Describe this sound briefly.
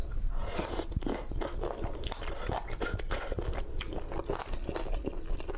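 Close-miked ASMR eating: wet chewing and biting of spicy braised chicken feet and instant noodles, a dense run of small sticky clicks and smacks.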